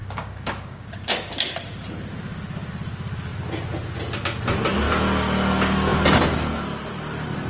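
An engine running steadily, growing louder from about four seconds in, with a couple of sharp clicks about a second in and a sharp clack near the end.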